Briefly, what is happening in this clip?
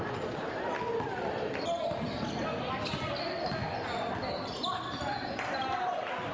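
Live basketball game sound in a gymnasium: a basketball bouncing on the hardwood floor amid indistinct calls and chatter from players and onlookers, echoing in the large hall.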